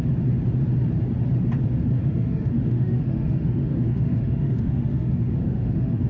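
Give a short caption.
Steady, even drone of an airliner cabin in flight: jet engine and airflow noise heard from a passenger seat, low and unchanging.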